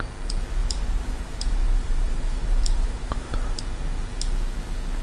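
Scattered, irregular clicks of a computer mouse and keyboard, about seven in all, over a steady low hum.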